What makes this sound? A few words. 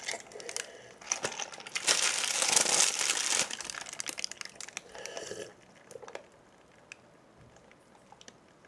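plastic bag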